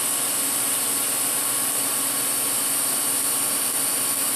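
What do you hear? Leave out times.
TIG welding arc hissing steadily on a broken bolt stub in an exhaust manifold, the welder set at 200 amps, with a steady hum under it and a couple of faint clicks.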